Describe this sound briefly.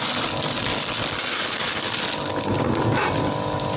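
Plastic packaging crinkling and rustling as a bag of frozen mixed vegetables is handled and cut open with scissors, with two sharp clicks along the way.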